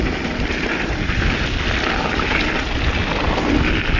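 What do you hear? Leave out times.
Mountain bike descending a frozen trail: tyres rolling and crackling over hard dirt and gravel, with the bike rattling and wind rushing over a chest-mounted camera's microphone in a steady, loud rumble.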